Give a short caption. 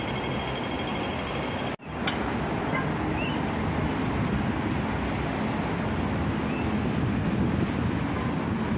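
Steady outdoor background noise heard while walking.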